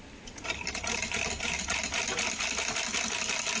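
Antique sewing machine stitching through fabric: it starts up about half a second in, speeds up, and then runs at a steady, rapid clatter of needle strokes.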